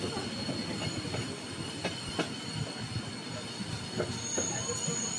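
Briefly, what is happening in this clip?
A Rhaetian Railway Bernina line train rolling slowly, its steel wheels squealing on tight curves, with scattered clacks from the rails.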